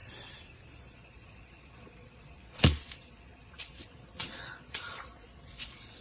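Steady high-pitched chirring of insects such as crickets. About two and a half seconds in there is one sharp click, followed by a few fainter ticks.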